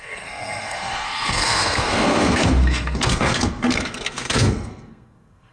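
An infected creature's rasping, hissing scream that builds over a few seconds, breaks into harsh rattling strokes and cuts off about four and a half seconds in.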